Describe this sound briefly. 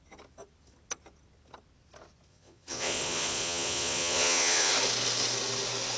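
Electric metal-cutting saw with an induction motor cutting 1-inch steel tubing into short pieces.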